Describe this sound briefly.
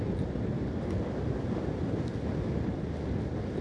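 Wind buffeting a helmet-mounted microphone on a moving motorcycle, with the engine and road noise running underneath.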